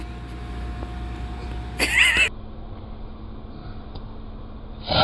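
A short, loud child's shriek about one and a half seconds in. Near the end a long, wavering, high cry starts.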